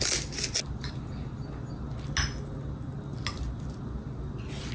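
Cutlery tapping against a dish: a handful of light, sharp clicks spread through a quiet stretch, the first ones close together and the rest a second or more apart.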